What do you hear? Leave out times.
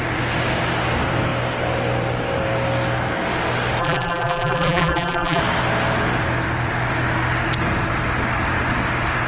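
A steady, unchanging engine drone.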